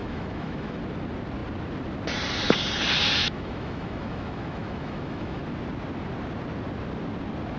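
Steady in-flight cabin noise of a Cessna T310R, its twin turbocharged piston engines droning. About two seconds in, a sharp-edged burst of hiss lasting about a second, with one click.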